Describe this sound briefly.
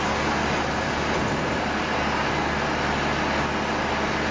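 KiHa 40 series diesel railcar's engine running steadily at the platform.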